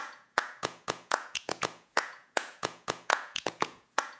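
A run of sharp claps in an uneven rhythm, about four a second, each with a short ringing tail.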